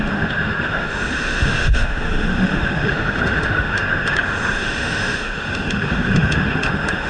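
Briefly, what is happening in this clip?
Underwater recording of scuba divers.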